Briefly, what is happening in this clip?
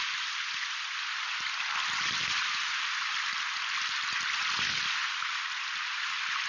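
Soft ocean waves: a steady high hiss of water.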